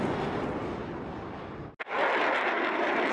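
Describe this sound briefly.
Military jet engines in three back-to-back clips.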